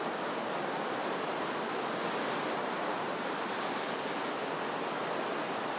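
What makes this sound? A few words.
ocean surf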